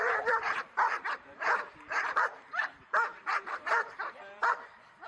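Young German Shepherd, about a year old, barking repeatedly at the helper during protection work, in a quick series of about two to three barks a second.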